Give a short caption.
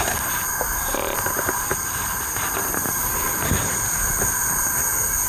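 Steady chorus of night insects, several high-pitched drones held at even pitch, with scattered light rustles and clicks of handling.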